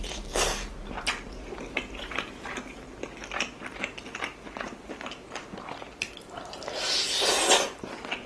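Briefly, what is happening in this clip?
Close-miked chewing and biting as beef is gnawed off a large boiled rib bone: many small wet mouth clicks and smacks.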